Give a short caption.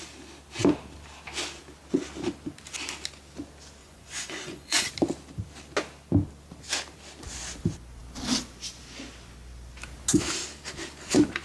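Hands pressing and packing kinetic sand into a ring mould: soft, scattered crunching crackles.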